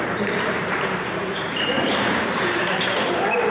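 Table tennis ball hits: a string of sharp, irregular clicks of the celluloid ball off paddles and tabletops, with voices in the background.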